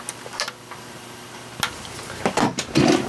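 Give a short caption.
Plastic power switch of a Packard Bell Legend 818CDT desktop tower clicked.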